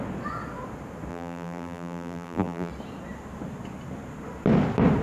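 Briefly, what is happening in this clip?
Fireworks display.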